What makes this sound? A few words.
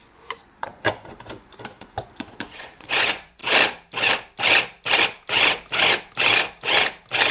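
food chopper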